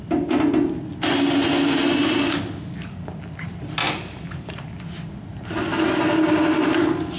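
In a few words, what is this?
cordless drill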